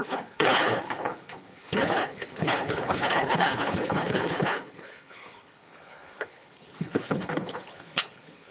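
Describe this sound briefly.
A wooden molding flask knocked and lifted off a sand mold.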